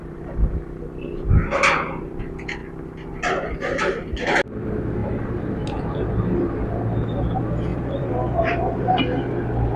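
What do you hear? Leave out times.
Engines of heavy trucks loaded with containers running as a convoy drives past on a dirt track.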